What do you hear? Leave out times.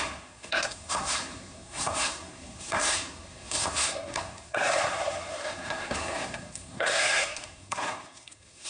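Kitchen knife slicing a radish and chopping spring onion on a wooden cutting board: irregular knocks of the blade on the board, with a few stretches of scraping.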